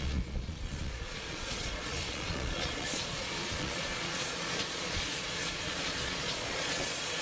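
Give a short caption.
Bagnall 0-6-0ST saddle-tank steam locomotive hauling its coaches slowly past at close range.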